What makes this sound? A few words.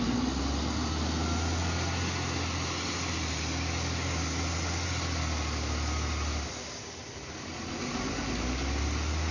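wheel loader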